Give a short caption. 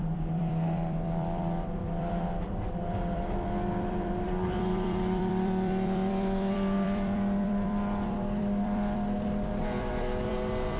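Race car's engine heard from inside the stripped cabin, running hard under throttle with its pitch climbing slowly.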